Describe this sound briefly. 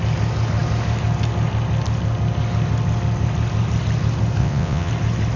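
Steady low throbbing drone of a large ship's diesel machinery, with a few faint steady tones above it.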